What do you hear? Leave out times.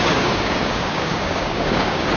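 Ocean surf.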